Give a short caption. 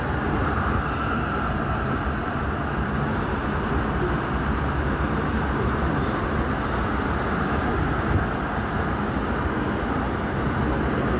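Airport Railroad (AREX) all-stop commuter train running at speed through a tunnel: a steady, loud rumble of wheels on rails.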